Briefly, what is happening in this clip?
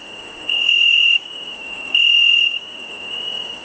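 A cricket chirping.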